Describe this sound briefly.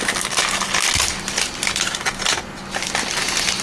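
Thin plastic parts bags crinkling and rustling as they are handled and opened, with a few sharper knocks along the way.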